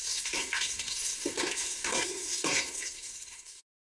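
Whole spices and green chillies sizzling in hot ghee and oil in an aluminium pot, while a perforated metal spatula scrapes and knocks against the pot as they are stirred, several knocks ringing briefly. The sound cuts out abruptly near the end.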